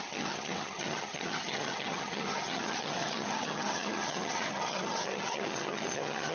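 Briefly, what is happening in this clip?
Exhaust beats of the LMS Black 5 two-cylinder 4-6-0 steam locomotive 45379 as it pulls away with a train.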